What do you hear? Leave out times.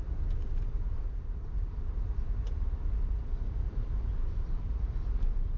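Steady low road and engine rumble of a car driving on a city road.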